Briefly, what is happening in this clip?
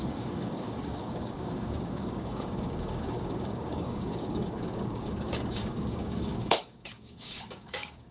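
Compressed air hissing out of a low-noise oil-less air compressor's tank as it is bled empty before repair.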